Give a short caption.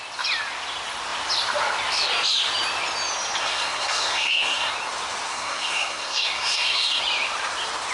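Small birds chirping and calling.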